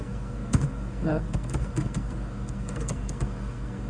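Computer keyboard typing: a single key click, then a quicker run of clicks as a row of dotted-line periods is typed.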